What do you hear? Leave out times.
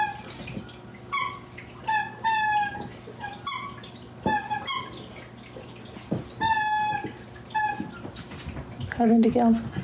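Rubber squeaky toy squeaked over and over as a West Highland terrier chews it: about a dozen short, high squeaks, each dipping slightly in pitch, in irregular bunches.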